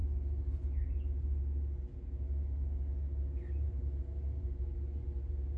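Steady low rumble of a running motor vehicle, with a steady hum joining about two and a half seconds in, and two faint short chirps.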